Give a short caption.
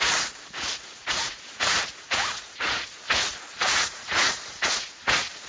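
Vocal imitation of a steam train chugging along.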